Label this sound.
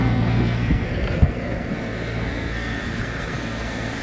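vehicle engine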